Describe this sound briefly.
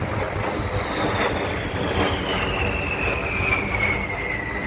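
B-52 bomber's eight jet engines passing overhead.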